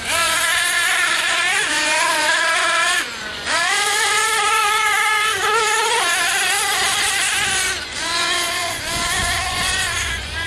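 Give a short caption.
Team Associated MGT RC monster truck's small nitro engine revving up and down as it drives, its pitch rising and falling over and over.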